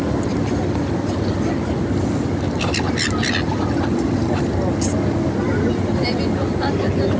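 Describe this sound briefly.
Indistinct voices of people talking over a steady low rumble, with a few short high calls from gulls now and then.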